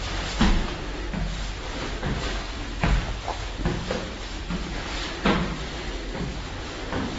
Paris soundwalks in the time of COVID-19 - Friday night walk in Paris, before curfew, in the time of COVID19: Soundwalk
"Friday night walk in Paris, before curfew, in the time of COVID19": Soundwalk
Friday, October 16th 2020: Paris is scarlett zone for COVID-19 pandemic.
One way trip walking from Cité de la Musique Concert Hall (Gerard Grisey concert), to airbnb flat. This evening will start COVID-19 curfew from midnight.
Start at 10:41 p.m. end at 11:42 p.m. duration 01:01:17
As binaural recording is suggested headphones listening.
Path is associated with synchronized GPS track recorded in the (kmz, kml, gpx) files downloadable here:
For same set of recording go to:
France métropolitaine, France